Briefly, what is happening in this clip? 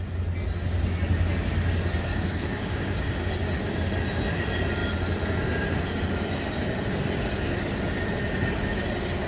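Freight train led by three Canadian National diesel locomotives (an SD75i, an SD70ACE and an ES44AC-H) approaching and passing.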